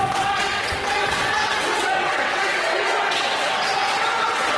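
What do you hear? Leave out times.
Crowd chatter and calls echoing around a gymnasium during a basketball game, with a basketball bouncing on the hardwood floor at times.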